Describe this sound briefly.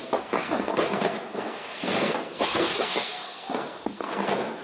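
Fireworks going off.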